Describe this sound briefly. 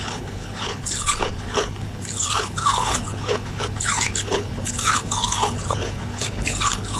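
Close-miked crunching and chewing of white ice, dense crisp bites one after another.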